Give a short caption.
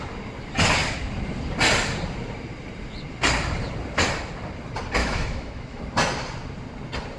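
Loaded coal wagons of a freight train rolling past with a steady rumble.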